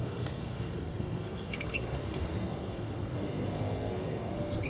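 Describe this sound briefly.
A steady, high insect drone.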